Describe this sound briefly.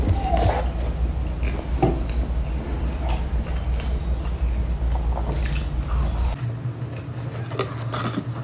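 A person biting into and chewing bread, with crunchy bites and scattered small mouth clicks.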